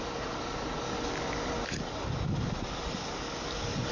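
GWR steam tank locomotive pulling slowly away: a steady hiss and rumble, with a single sharp clank about two seconds in.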